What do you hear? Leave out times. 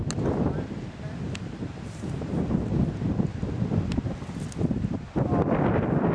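Wind buffeting the microphone.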